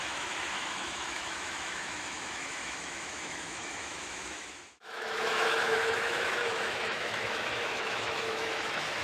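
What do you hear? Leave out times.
Lionel model train of F3 diesel locomotives and passenger cars running on its track: a steady rolling rumble and clatter of wheels on the rails.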